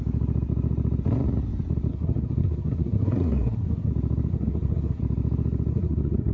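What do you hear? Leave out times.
Honda Transalp XL750's parallel-twin engine running through its stock muffler with the spark arrestor removed, the louder, more open exhaust note of the uncorked can.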